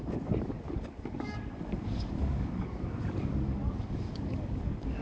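City street traffic as a steady low rumble, with wind on the microphone.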